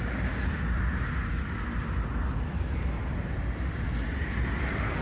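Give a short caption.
A road vehicle on the move: a steady low rumble of engine and road noise.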